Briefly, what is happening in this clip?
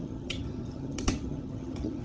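A person chewing and biting into homemade pepperoni and vegetable pizza.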